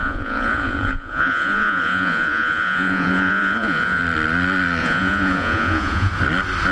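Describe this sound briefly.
Yamaha YZ250F four-stroke single-cylinder motocross engine at full riding load, its pitch rising and falling over and over as the throttle is opened and closed.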